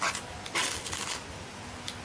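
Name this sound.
ferro rod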